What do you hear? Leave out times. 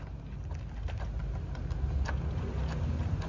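Small electric motor and plastic gearbox of a toy RC car whirring as it drives over packed dirt and grit, with a few faint clicks.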